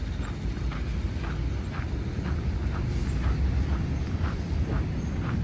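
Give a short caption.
Steady low outdoor rumble of wind on the microphone and distant traffic.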